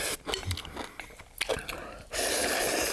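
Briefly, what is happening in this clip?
A person eating jjajang ramyeon close to the microphone: repeated loud noodle slurps and chewing.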